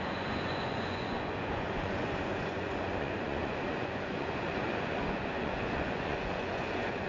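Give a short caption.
JR Hokkaido KiHa 183 series diesel multiple unit pulling slowly into a station platform, its diesel engines running and the cars rolling steadily past.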